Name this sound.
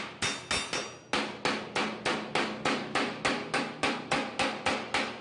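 hammer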